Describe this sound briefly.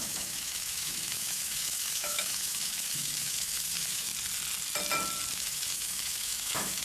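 Chicken breasts and vegetable pieces sizzling steadily on a hot flat-top griddle. Tongs clink and tap now and then, about a dozen short clinks, some ringing briefly like a glass bowl being struck.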